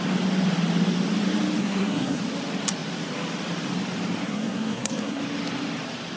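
A steady low mechanical hum, its pitch wavering slightly, with a couple of sharp clicks from the folding bike's parts as it is folded.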